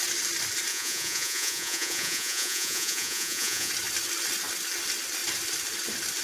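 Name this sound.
frying meat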